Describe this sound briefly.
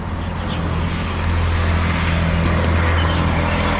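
Road traffic.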